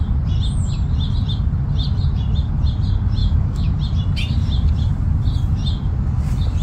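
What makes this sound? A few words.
bird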